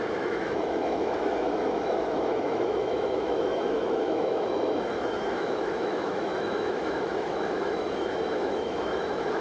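Hydraulic forging press running steadily, its motor and pump humming with a faint high whine, as it slowly compresses a glowing-hot steel canister.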